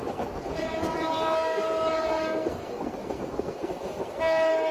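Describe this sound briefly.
A train running along the track with a steady rumble.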